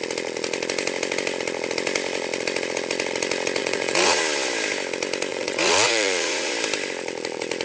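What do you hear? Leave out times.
Stihl 031 two-stroke chainsaw cutting into a sweet gum tree, running steadily at one pitch, with its revs briefly rising and falling several times.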